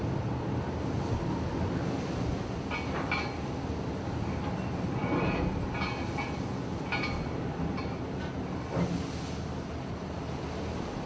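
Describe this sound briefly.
Steady mechanical rumble of a river barge ferry loaded with dump trucks as it comes in to the bank.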